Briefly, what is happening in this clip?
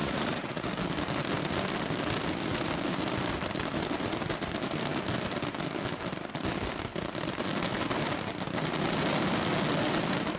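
Dense barrage of aerial firework shells bursting in quick succession, the bangs running together into a continuous rumble with crackle.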